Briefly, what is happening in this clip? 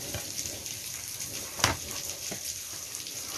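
Fried fish fillets being handled on paper and a metal plate, making light rustles and scattered clicks over a steady hiss.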